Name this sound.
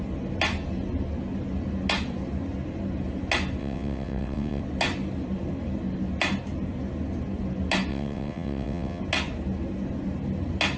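metronome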